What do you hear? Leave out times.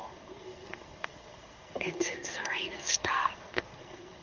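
A woman whispering close to the microphone, in short phrases with pauses between them.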